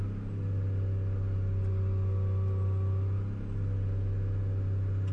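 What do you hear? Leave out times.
Case IH Magnum 240 tractor's diesel engine running.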